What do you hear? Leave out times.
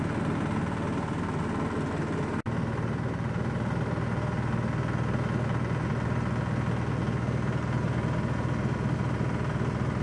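Stationary diesel engine driving a grass and forage chopper, running steadily while leaves and stalks are fed in and shredded.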